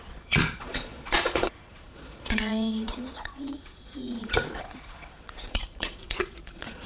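Metal spoon clinking and scraping against a glass canning jar and a ceramic bowl as home-canned elk meat is scooped out, a scattering of sharp clinks and knocks.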